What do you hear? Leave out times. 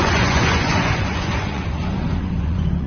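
Ford F650 box truck's diesel engine idling steadily.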